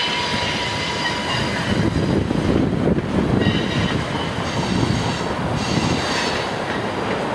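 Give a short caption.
Freight train of covered hopper cars rolling around a curve, its wheels squealing in steady high tones over the rumble of the cars.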